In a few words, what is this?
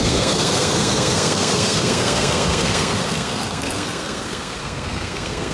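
sea waves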